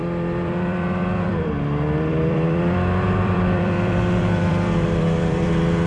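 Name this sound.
snowmobile engine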